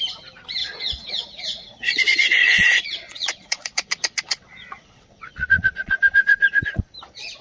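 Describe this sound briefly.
Young Aseel chickens clucking and calling, a string of short, separate calls.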